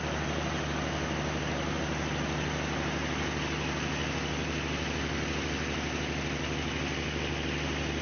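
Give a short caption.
A boat engine running steadily under way, a constant low drone over the rush of the churning wake.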